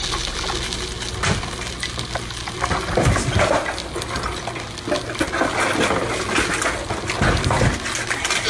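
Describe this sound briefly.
A five-cup drip coffee maker.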